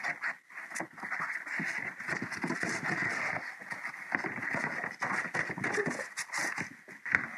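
Cardboard access panel on the back of a refrigerator being handled and pulled off: irregular rustling and scraping of cardboard against the metal cabinet.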